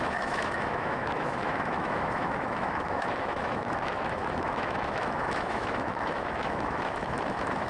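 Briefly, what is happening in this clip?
Trek 4900 mountain bike rolling over a gravel forest road: a steady crunch of tyres on gravel and the bike's rattle, picked up by a camera mounted on the bike.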